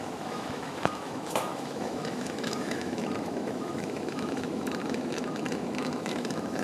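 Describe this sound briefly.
Operating-room background noise.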